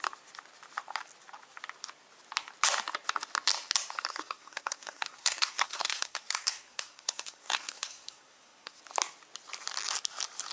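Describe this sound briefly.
Crinkly plastic wrapper of a Num Noms blind pack crinkling and tearing as it is pulled open by hand, in irregular bursts with short pauses. Later the plastic cup inside has its foil lid peeled off and is handled, with louder crinkling.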